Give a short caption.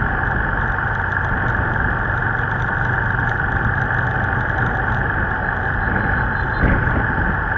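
Steady road noise of riding along a highway: a continuous engine hum with wind and tyre rush, as heavy trucks and a bus pass close alongside.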